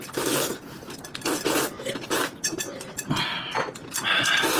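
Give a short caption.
Chopsticks clicking against a porcelain bowl, with short slurping and gulping sounds as noodles are eaten and broth is drunk from the bowl.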